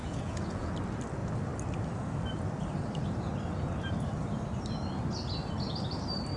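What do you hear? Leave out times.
Birds calling over a steady outdoor background hiss: scattered short, high chirps.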